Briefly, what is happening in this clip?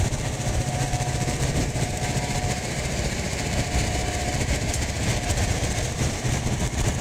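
EMD GP38-3 diesel locomotive's 16-cylinder two-stroke engine running as it rolls slowly past, a steady low rumble.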